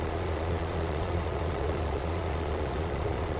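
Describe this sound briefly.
Diesel railcar's engine running steadily, heard from inside the cabin on a climbing mountain grade.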